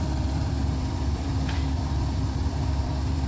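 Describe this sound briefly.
Komatsu hydraulic excavator's diesel engine running steadily as it digs and swings, with a few sharp knocks and clatters of rock late on.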